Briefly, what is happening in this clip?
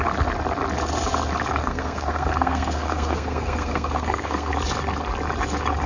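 Seasoned rice broth boiling hard in a pan, a steady bubbling, as raw rice is poured into it.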